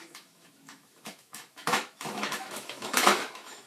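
Hands working a plastic action figure and its packaging: a run of irregular plastic clicks, rattles and rustles, the loudest about three seconds in.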